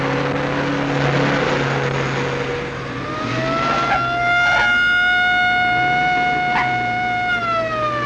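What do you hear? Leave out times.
Mechanical emergency-vehicle siren winding up to a steady wail, sliding down.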